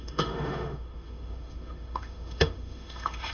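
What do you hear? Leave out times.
Sorrel drink being strained: a glass measuring cup scoops liquid from a pot and pours it into a plastic colander, with pouring and dripping.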